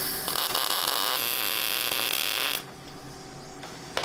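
Welder crackling steadily for nearly three seconds while a steel seatbelt tab is welded to the buggy's tube frame, then cutting off abruptly. A single sharp click follows about four seconds in.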